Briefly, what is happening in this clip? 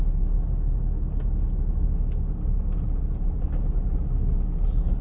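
Steady low rumble of a pickup truck driving, heard from inside the cab: engine and tyre noise on the road.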